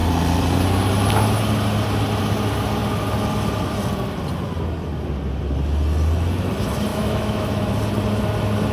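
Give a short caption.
CAT D6R XL crawler bulldozer's diesel engine running hard as the dozer pushes soil.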